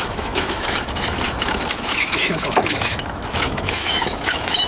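Quick, irregular metallic clicks and clinks of hand tools working the bottom bolt of a rear shock absorber, a nut that is proving hard to get off.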